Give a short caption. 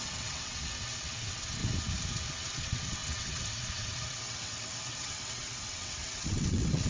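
Water from a garden hose rushing through a steel air-compressor tank, with the dirty rinse water splashing out of the bottom drain onto pavement, a steady hiss with irregular low rumbles.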